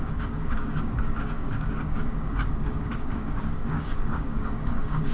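Sharpie felt-tip marker writing on paper: a run of short, irregular scratches and squeaks as the letters are stroked out.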